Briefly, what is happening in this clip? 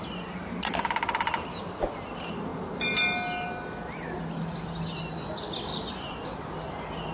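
Great spotted woodpecker drumming on a tree trunk.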